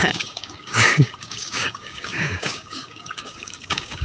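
Water splashing and dripping in the shallows at a river's edge, loudest at the very start and again about a second in, then softer splashes.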